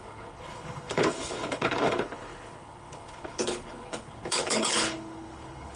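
Handling noises of a cat in a plastic cone collar being moved about on a stainless steel exam table: scattered rustles and knocks, then a quick cluster of louder metallic knocks and rattles about four and a half seconds in.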